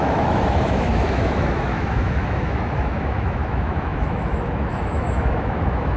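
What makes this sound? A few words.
ambient noise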